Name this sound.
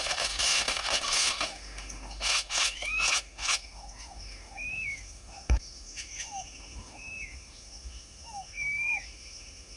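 jab planter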